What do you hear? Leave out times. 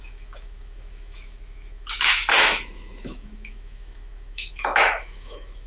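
A man's short, noisy breath sounds, such as snorts or huffs, coming as three pairs of sharp bursts.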